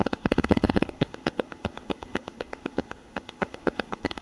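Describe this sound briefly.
Crackling static and hiss from an analog FPV video link's audio: dense bursts of clicks over a steady hiss.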